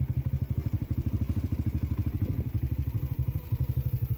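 Engine of a handlebar-steered vehicle running steadily as it is ridden along a rough dirt track, with a low, even beat of about ten pulses a second.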